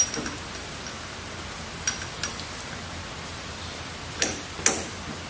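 Bolt, washer and mount hardware clinking metal on metal as they are handled at an aircraft engine mount: about five sharp clinks, the loudest two half a second apart near the end, over a steady hiss.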